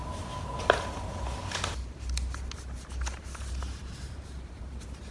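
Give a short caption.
Origami paper being handled and folded.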